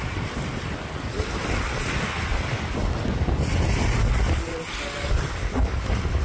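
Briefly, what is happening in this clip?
Wind buffeting the phone's microphone in gusts, with small waves washing against the shore underneath.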